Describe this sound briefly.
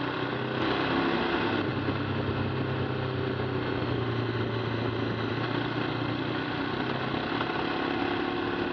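KTM 990 Adventure's V-twin engine running steadily under way on a gravel road, its note shifting pitch a few times as speed changes, over steady road and wind noise, heard from a camera mounted on the bike.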